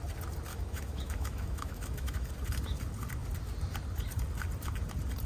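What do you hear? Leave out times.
Several hens pecking seeds from a bare palm: a rapid, irregular patter of beak taps, over a low steady rumble.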